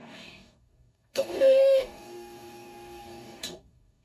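Small electric motor whirring for a little over two seconds, loudest as it starts, then cutting off abruptly: the actuator of a DIY motorized chute blocker on a mower deck, driving the blocker across the discharge chute.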